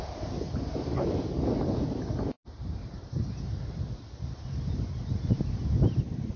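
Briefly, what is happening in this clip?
A Gatwick Express electric multiple unit passing on the main line, with rumble and wheel noise on the rails.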